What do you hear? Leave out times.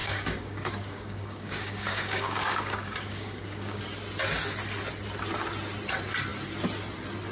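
A metal spoon clinking and scraping against a large stainless-steel bowl as fries are tossed, in a run of sharp irregular clinks over a steady low hum.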